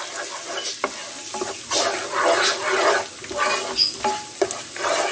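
Wooden spoon stirring and scraping flour through sizzling melted butter in a pot, in repeated strokes: flour being toasted in butter for a roux.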